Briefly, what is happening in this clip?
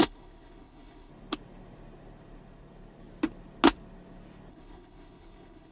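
Centre-console armrest lid of a 2019 Cadillac XTS being unlatched and opened and shut: a series of sharp latch clicks and lid knocks.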